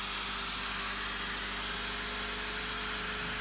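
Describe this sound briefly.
Electric drill spinning a P800 sanding disc on a backing pad against a wet plastic headlight lens: a loud, steady motor whine whose pitch slowly wavers up and down as the pad is pressed and moved across the lens.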